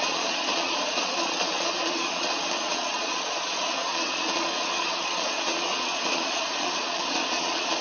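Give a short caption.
Sawmill saw running steadily: a continuous, unbroken whirring noise.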